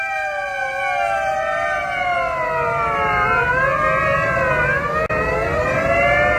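Ambulance sirens wailing up and down in pitch, a second siren overlapping the first from about two and a half seconds in, growing louder as they approach: the Hatzalah rescue arriving.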